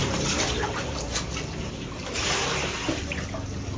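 Shallow muddy water splashing and trickling as people wade and grope by hand among stones, with a few small splashes and knocks.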